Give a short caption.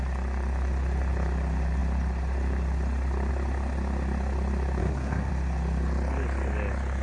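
Piper Cherokee 180's four-cylinder Lycoming engine and propeller idling steadily on the ground, a continuous low drone with no change in speed.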